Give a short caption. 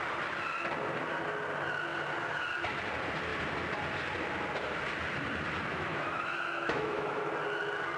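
Combat robots running in an arena.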